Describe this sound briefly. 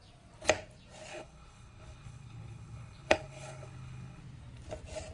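Kitchen knife slicing through a tomato and knocking down onto a plastic cutting board: a few sharp knocks.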